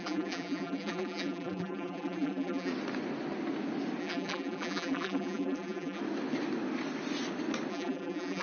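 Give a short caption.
Sheets of paper handled by hand: scattered crisp rustles and taps, with a few louder bursts.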